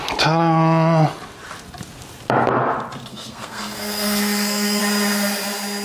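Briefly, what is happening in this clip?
Hammer knocking apart a wooden epoxy-pour form to free a cured epoxy tabletop, in quick runs of sharp taps and knocks.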